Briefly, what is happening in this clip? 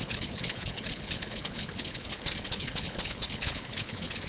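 Circa-1935 NISHIFUJI single-cylinder, hopper-cooled farm kerosene engine running steadily, with a rapid, even exhaust beat.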